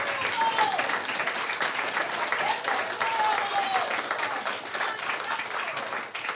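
Audience applauding, many hands clapping, with a few voices calling out over it; the applause dies away near the end.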